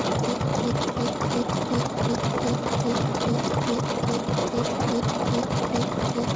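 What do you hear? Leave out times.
Vintage Japanese single-cylinder kerosene stationary engines running with a steady, rapid mechanical clatter of firing and exposed valve gear.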